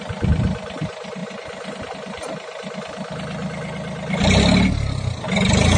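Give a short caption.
John Deere tractor's diesel engine running a tractor-drawn blower sprayer: a steady engine hum under the rushing air of the sprayer's fan.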